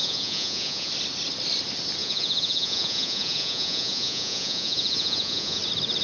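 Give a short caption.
A steady high-pitched chorus of insects chirring.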